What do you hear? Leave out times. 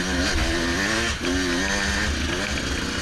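Yamaha YZ125 two-stroke dirt bike engine revving up and easing off again and again while riding.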